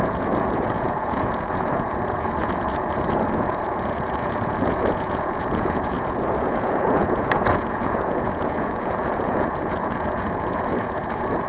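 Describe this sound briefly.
Steady rolling noise and wind while riding a bicycle, with a few light clicks and rattles.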